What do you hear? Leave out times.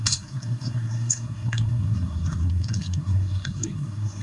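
Beagle chewing raw chicken breast bones: irregular crunches and sharp clicks as the bones break.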